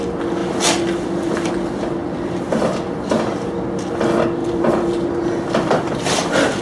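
Scattered short rustles and scuffs of a person in a padded jacket moving on a wooden deck during a floor exercise, over a faint steady hum.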